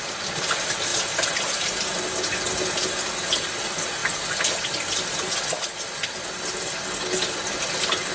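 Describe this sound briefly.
A steady watery rush with many small crackles and ticks scattered through it.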